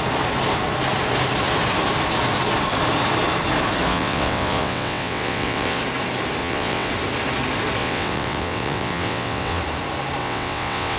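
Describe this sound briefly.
Steady, dense noise of factory machinery running continuously in a crankshaft production shop, with a faint steady hum.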